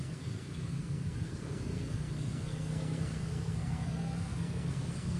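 A motor vehicle engine running with a steady low hum, growing louder from about one and a half seconds in.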